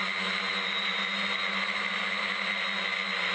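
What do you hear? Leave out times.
Quadcopter's electric motors and propellers droning steadily, close up from a camera mounted on the craft. The pitch wavers slightly now and then as the motors change speed.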